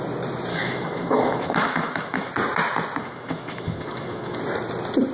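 Small dog's claws clicking and tapping on a hardwood floor as it scampers about: a quick, irregular run of taps starting about a second in, the sharpest just before two seconds, then a couple of louder knocks near the end.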